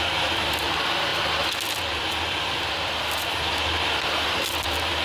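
Dyson DC40 upright vacuum cleaner running steadily on a hard tile floor, with a handful of sharp crunchy clicks as bits of debris are sucked up and rattle into the machine.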